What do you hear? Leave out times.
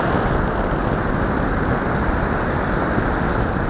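Steady rushing airflow and the electric motor and propeller of a Bixler RC plane in flight, heard from the plane's onboard camera.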